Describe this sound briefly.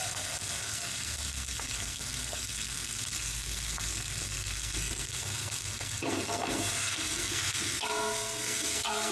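Rice stir-frying in a wok in margarine: a steady sizzle.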